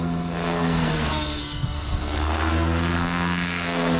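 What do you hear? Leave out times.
Blade Fusion 550 electric RC helicopter in flight: its main rotor and motor buzz, rising and falling in pitch and loudness several times as it maneuvers.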